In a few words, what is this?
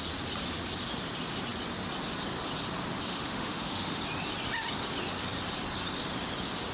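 outdoor ambience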